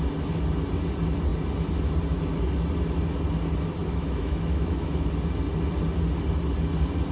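Steady low hum and rumble of machinery running in the background, unchanging throughout, with no clear clicks or knocks.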